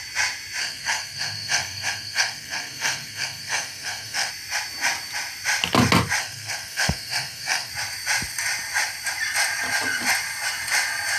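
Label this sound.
model locomotive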